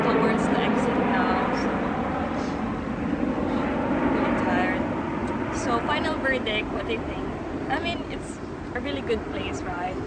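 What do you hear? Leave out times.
A jet aircraft passing low overhead.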